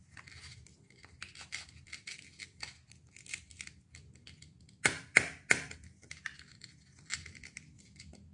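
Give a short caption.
Fresh fruit and vegetables being cut with a knife: a series of crisp slicing cuts and sharp knocks, some in quick runs.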